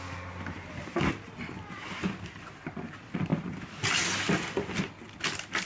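Large cardboard box of a Perfect Grade Gunpla kit being handled: a sharp knock about a second in and a few light taps, then cardboard scraping and rustling from about four seconds in as the lid is slid up off the box, ending in several quick clicks.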